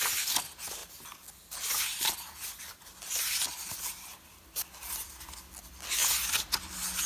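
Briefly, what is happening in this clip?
Pages of a paper notebook being turned and smoothed down by hand.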